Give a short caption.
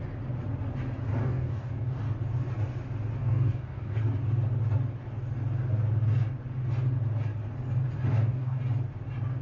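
A passenger boat's engine running with a steady low drone, over the rush and splash of water churned up in its wake.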